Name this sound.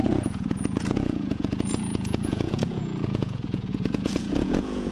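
motorcycle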